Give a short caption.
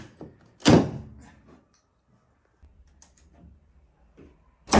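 Irregular taps, knocks and scrapes of a screwdriver and hands working at wooden window trim and water-damaged ceiling plaster.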